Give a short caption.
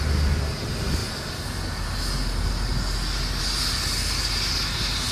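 Road traffic passing on a main road.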